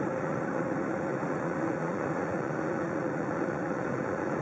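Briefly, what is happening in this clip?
Steady in-flight cabin noise of a Boeing 757: jet engine and airflow noise heard from a window seat, with a constant hum-like tone running through it.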